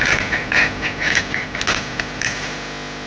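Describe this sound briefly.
Hand-twisted spice grinder grinding salt and pepper over a raw chicken breast.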